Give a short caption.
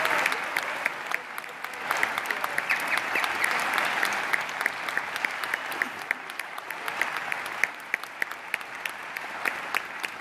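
Large arena crowd applauding.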